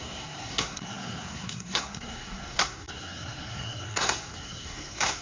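Ratchet tightening the flywheel bolts onto the crankshaft, with sharp clicks at irregular intervals, roughly one a second.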